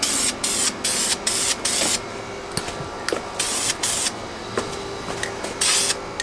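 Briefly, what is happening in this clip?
Aerosol can of Dupli-Color wheel paint spraying in many short bursts, one after another, as a base coat goes onto a masked wheel.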